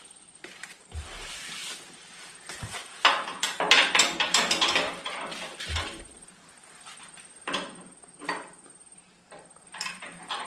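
Wrench and hand work on a nut at the hydraulic line fitting under a steel lift runway: irregular metallic clicks, taps and clanks, busiest around the middle and again near the end, with a few dull bumps.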